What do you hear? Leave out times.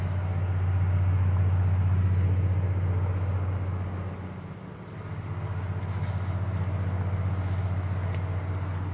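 Steady high-pitched trilling of a late-summer insect chorus, over a louder low rumble that swells and fades.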